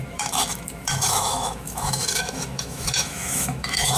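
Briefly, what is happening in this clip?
Metal spoon scraping and clinking against a bowl, scooping and mixing rice, with a few sharp clinks scattered through.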